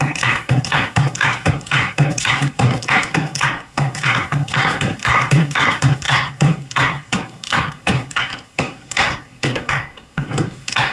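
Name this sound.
hand tool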